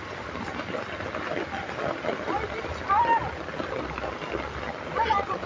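Steady hiss of heavy rain pouring down onto the pavement. A voice speaks briefly over it about halfway through and again near the end.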